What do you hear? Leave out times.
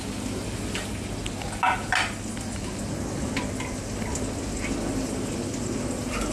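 Oysters in their shells sizzling on an electric grill.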